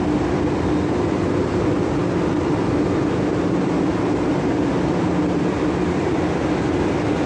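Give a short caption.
Steady loud din of a ship's running engine-room machinery, the diesel engines, propeller shaft and sea water pumps together, with a constant low hum through it.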